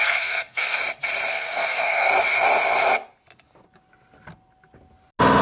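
Compressed-air blowgun blasting into a flooded ignition-coil well to blow the pooled water out: a loud hiss for about three seconds, broken twice for an instant near the start, then it stops. Near the end a steady motor hum comes in.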